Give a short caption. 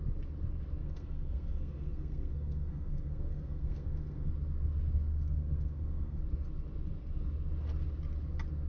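A steady low rumble with a few light clicks.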